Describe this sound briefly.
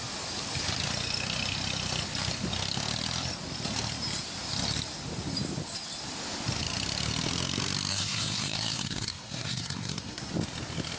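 Tractor engine running under load.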